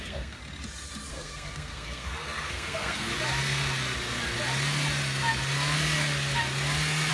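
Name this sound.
car engine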